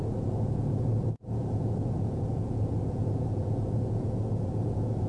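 Steady low rumble of idling vehicles and highway traffic, with a constant hum. All sound drops out for a split second about a second in, then resumes.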